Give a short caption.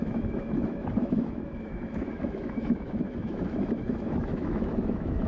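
Coyote electric ATV rolling down a rough dirt-and-rock trail: a steady rumble and rattle from the tyres, suspension and frame.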